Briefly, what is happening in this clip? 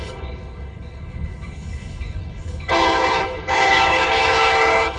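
An approaching commuter train sounds its air horn.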